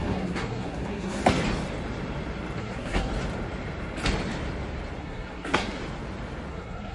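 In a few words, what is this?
train wagons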